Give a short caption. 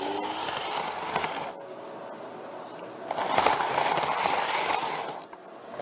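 N-gauge model train running along its track, heard from on board: a rattling rolling noise of wheels on rail with small clicks. It swells and eases off a few times.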